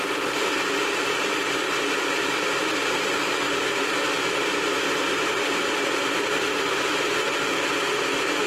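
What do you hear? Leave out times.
Electric water heater heating water: a steady, even hiss that does not change.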